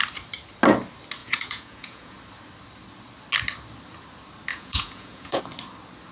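A knife blade cutting through a dry bar of soap, giving crisp, irregular cracks and clicks as slivers break away; the loudest cracks come just under a second in and about five seconds in.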